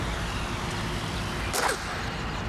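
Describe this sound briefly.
Distant glow-fuel (nitro) engine of a radio-controlled Sbach aerobatic model plane droning in flight under heavy rumble from wind on the microphone.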